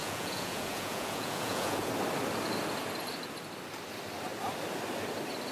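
Surf breaking and washing up a sandy beach: a steady rushing noise that swells about two seconds in and eases off again.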